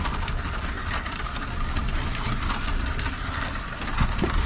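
Several battery-powered Tonka Climb-Overs toy trucks driving along a plastic track: a faint, crackly hiss from their small motors and wheels, dotted with many tiny clicks.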